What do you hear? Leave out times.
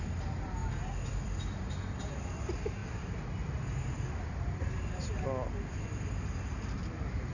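Steady street traffic noise, with faint snatches of people's voices now and then.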